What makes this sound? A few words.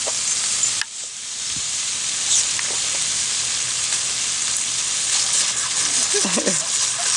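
garden hose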